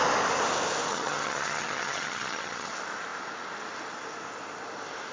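A car driving away along a snowy road, its engine and road noise fading steadily.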